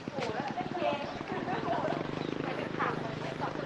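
Indistinct voices of people talking, with a rapid, steady low pulsing underneath.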